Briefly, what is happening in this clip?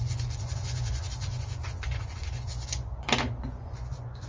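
Cloth rag rubbing and scrubbing a small metal rifle action part, with light metallic clicks and handling sounds over a steady low hum.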